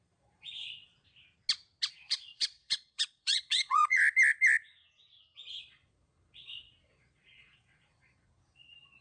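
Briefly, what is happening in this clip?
Young male white-rumped shama, just out of its speckled juvenile plumage, singing in short, varied chirps and whistles.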